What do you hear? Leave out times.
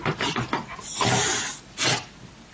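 A dog making short sounds as it spars playfully with a cat, mixed with quick knocks and scuffles.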